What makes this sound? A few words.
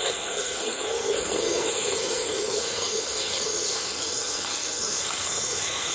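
blast gun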